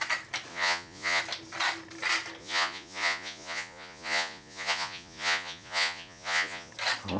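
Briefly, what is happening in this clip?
Hand-twisted pepper mill grinding peppercorns.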